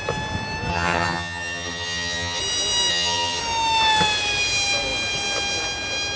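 Radio-control model plane's motor and propeller whining steadily overhead, a high pitched drone whose pitch drifts slowly and drops slightly about three and a half seconds in.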